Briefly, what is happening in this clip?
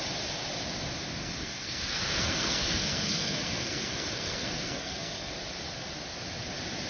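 Surf breaking and washing up a sandy beach.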